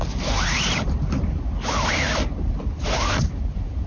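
Nylon paracord sliding and rubbing against other cords as it is pulled through and wrapped: three faint rasping swishes about a second apart, then a short click near the end.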